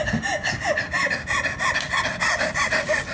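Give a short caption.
A person laughing in quick, breathy gasps: a rapid run of short bursts of breath.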